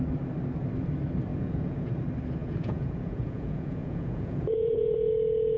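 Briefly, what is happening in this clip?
Telephone ringback tone of an outgoing call ringing unanswered.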